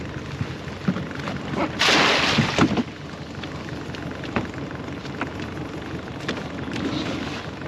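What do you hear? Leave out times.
Low rumble of a small boat on the water with wind on the microphone.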